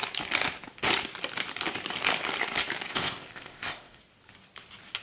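Thin clear plastic bags crinkling and crackling in the hands as two camera batteries are unwrapped. The crackle is dense for about four seconds, loudest about half a second in, then thins to a few faint handling clicks.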